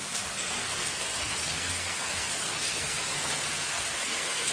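Heavy rain pouring steadily onto paved ground and parked cars: a dense, even hiss of falling water.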